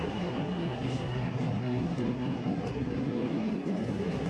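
JR Central 313 series electric train running along the track, heard from inside the car: a steady rumble of wheels on rail with the humming tones of its motors. A thin high whine sounds over it for the first second and a half.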